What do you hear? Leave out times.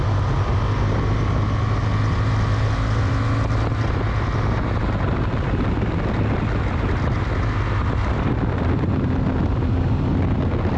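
Yamaha Super Ténéré's parallel-twin engine running through a Mivv Speed Edge aftermarket silencer, holding a steady cruise at motorway speed with a constant low drone, mixed with wind rush over the microphone.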